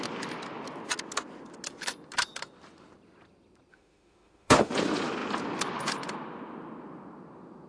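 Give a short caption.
Scoped bolt-action rifles fired single shots.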